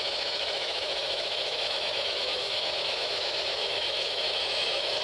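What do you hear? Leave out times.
Steady hiss of radio static.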